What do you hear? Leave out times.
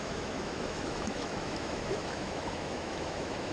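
Shallow river water rushing steadily over stones, with a few brief knocks and splashes on top.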